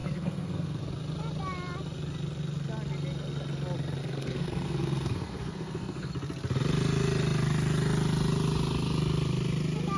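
Small quad bike (ATV) engine running with a steady low hum, getting clearly louder about six and a half seconds in as the quad comes close.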